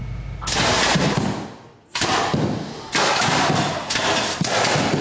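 Small toy cannons firing at targets: three sudden loud blasts, each trailing off over about a second.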